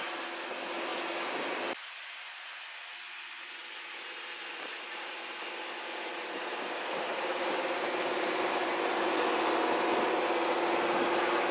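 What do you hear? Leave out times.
Engine and road noise inside the cab of a fire truck on the move, a steady drone with a few held engine tones. The sound changes abruptly several times where clips are joined, the low end dropping out and coming back.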